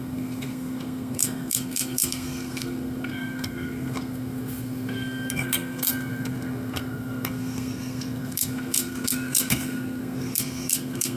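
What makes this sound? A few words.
camera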